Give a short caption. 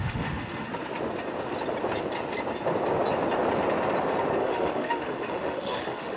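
Crawler bulldozer working, its engine running under load while the steel tracks clank and squeak.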